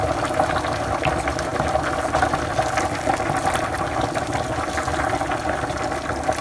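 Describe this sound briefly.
Pot of spaghetti boiling on the stove: a steady bubbling hiss, with faint scrapes and light knocks of a wooden spoon stirring baked feta and cherry tomatoes in a baking dish.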